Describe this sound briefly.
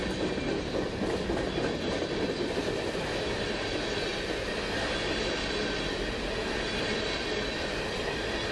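Norfolk Southern freight train's covered hopper cars rolling past close by: a steady, loud rumble of steel wheels on rail with continuous clatter, and a faint high wheel squeal held throughout.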